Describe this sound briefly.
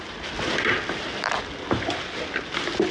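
Trash and debris being handled and cleared: irregular crinkling, rustling and clattering.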